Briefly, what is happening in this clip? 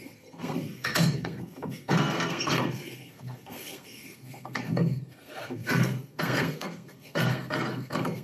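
Plywood star knobs being handled and spun by hand on their threaded bolts: irregular bursts of wood rubbing and scraping, with light knocks and clicks.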